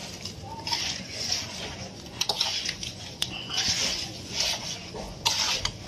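Hands tossing and mixing cut raw mango pieces coated in chilli powder and oil in a large stainless steel bowl: a repeated moist rustling and squishing every second or so, with a few sharp clicks.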